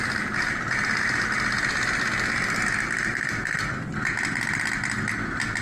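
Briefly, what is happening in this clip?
Toy pop-pop boat's oil-fired steam engine running with a rapid, high, cricket-like buzz of fast pops.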